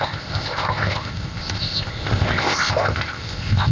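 Shallow muddy pond water sloshing and splashing in small irregular bursts as hands grope through it along the bank, louder in the second half.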